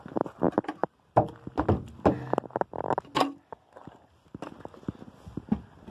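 Footsteps and knocks on the floor of an old caravan as someone moves around inside, with a short pitched creak in the middle.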